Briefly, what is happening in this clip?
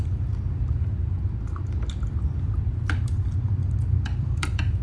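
Close-up eating sounds: chewing roast pork, with scattered sharp clicks of chopsticks and a metal spoon against a ceramic plate, over a steady low hum.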